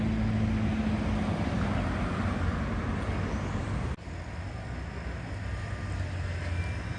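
Urban road traffic: a car drives by with a steady engine hum and tyre noise. About four seconds in, the sound cuts abruptly to a quieter, steady traffic hum.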